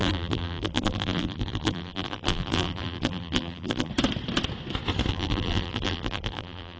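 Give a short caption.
Aerial firework shells bursting in a rapid, continuous barrage of loud bangs.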